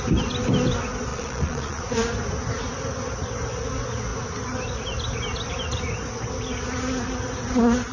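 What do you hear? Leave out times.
Honeybees buzzing steadily around an open, freshly smoked hive.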